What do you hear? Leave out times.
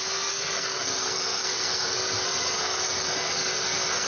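Shop vacuum running steadily, sucking lint out of a dryer vent pipe.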